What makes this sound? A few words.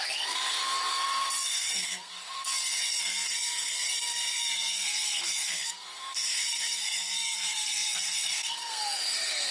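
angle grinder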